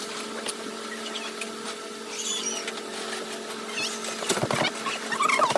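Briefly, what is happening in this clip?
A child's toothbrush scrubbing on teeth close to the microphone, over a steady hum.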